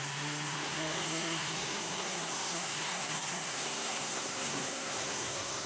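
Allis-Chalmers D21 super farm pulling tractor's diesel engine running flat out under heavy load as it drags the weight-transfer sled. The engine note sags a little near the end as the sled bears down.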